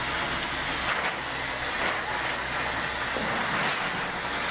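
Fire engine's pump running with a steady drone, under the rushing hiss of hose streams.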